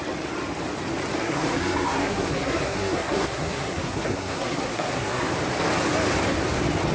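Heavy rain pouring down and rainwater surging up through an underground drain's cover, a steady rush of water. The drain is overwhelmed: the water is under so much pressure that the cover looks ready to lift.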